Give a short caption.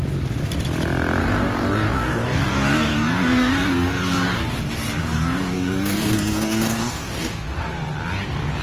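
Motocross bike engines revving up and dropping back over and over as the bikes ride the dirt track.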